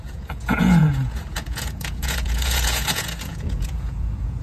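Plastic Kurkure snack packet crinkling and rustling as it is handled and poured, with a short low hum of a voice about a second in.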